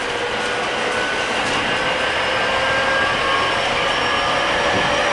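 JR 205 series 5000 subseries electric train with Toyo IGBT VVVF traction equipment, heard from on board while running. Steady rail and running noise, with a motor and inverter whine made of several tones that drift slowly in pitch.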